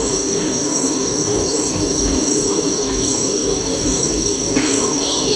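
Tropical forest insects chirring steadily, with a high pulsing call repeating about every half second; a further insect joins near the end.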